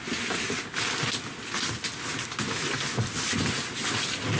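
Large corrugated cardboard box being handled and turned over: irregular rubbing and scraping of cardboard, with a few dull knocks in the second half.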